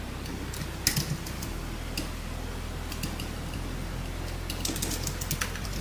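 Typing on an Apple Magic Keyboard: light clicks of its low-profile keys, in short, uneven runs of keystrokes.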